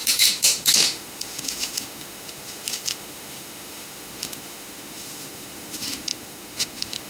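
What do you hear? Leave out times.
Small metal mini-engine parts being handled and fitted by hand: sharp light clicks of the aluminium piston and its ring.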